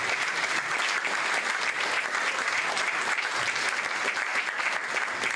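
Audience applauding, a steady dense clapping of many hands.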